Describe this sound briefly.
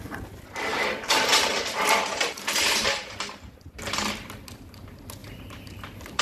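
Heavy steel lifting chain clinking and rattling as it is handled around a bottle jack and drags on steel plate, in irregular bursts.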